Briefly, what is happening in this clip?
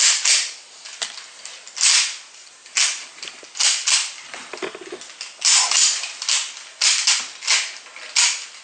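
A 3x3 Rubik's cube being turned one-handed in a speedsolve: rapid runs of sharp plastic clicks as the layers snap round, in bursts broken by short pauses.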